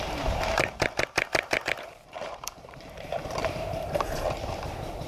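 Paintball marker firing a rapid string of about seven shots, roughly six a second, about half a second in.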